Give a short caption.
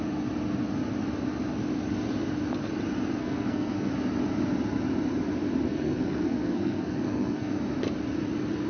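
Steady hum and rush of a gas boiler plant running.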